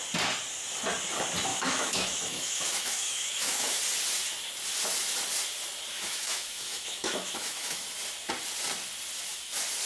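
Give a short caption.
Aerosol spray can hissing in several sprays.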